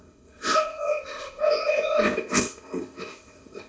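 A man laughing hard and uncontrollably: high-pitched, breathy laughs in two loud bursts, about a half and one and a half seconds in, with quieter wheezing laughter around them.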